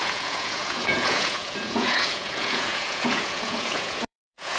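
Chicken curry with kachnar flowers frying and sizzling in a steel pot while a wooden spoon stirs and scrapes through it, a stroke about every second. The sound drops out completely for a moment near the end.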